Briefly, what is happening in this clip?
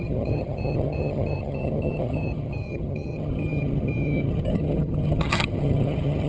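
Wind rushing over the microphone of a paraglider in flight, loud and steady.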